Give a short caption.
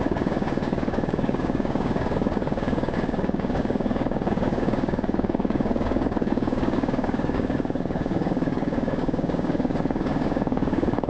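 Helicopter in flight, its rotor and engine running steadily, heard from inside the cabin as a loud, unbroken rumble with a steady high whine over it.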